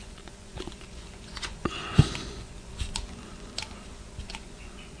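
Hex driver turning a small screw through a washer, with scattered light clicks and scrapes of metal parts, the sharpest about two seconds in: the screw is being tightened to draw a press nut down into the video transmitter board.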